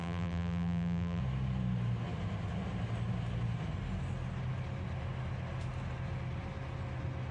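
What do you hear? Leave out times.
Scania K310IB coach under way, heard from inside the cabin: the rear engine's low drone with road and tyre noise, rising and falling with the driving.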